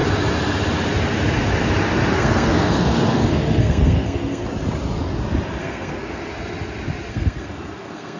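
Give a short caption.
A two-car Endeavour-class diesel railcar set passing through the station.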